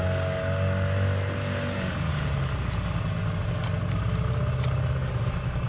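Small outboard motor running steadily, heard from aboard a dinghy moving across the water.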